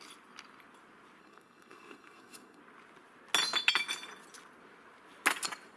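Hand-thrown stones landing on a heap of broken stone: a loud stone-on-stone clatter about three and a half seconds in, and a second, shorter clatter about two seconds later, with faint clinks of stones being picked up before them.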